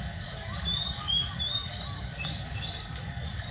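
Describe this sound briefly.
Small birds chirping over and over in the background, short quick chirps over a steady low hum.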